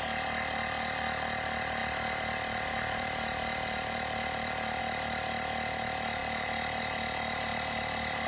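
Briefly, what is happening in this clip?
Nissan Leaf's small 12 V emergency tire-inflator compressor running steadily, pumping air into a car tire.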